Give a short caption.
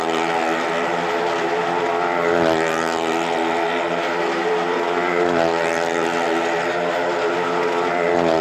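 Engine of a vehicle riding the vertical wooden wall of a well of death, running steadily.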